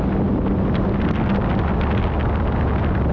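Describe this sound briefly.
Car engine running steadily while driving, its note shifting a few times.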